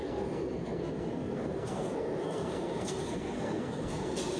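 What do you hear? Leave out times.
BR231 'Ludmila' diesel locomotive passing at close range.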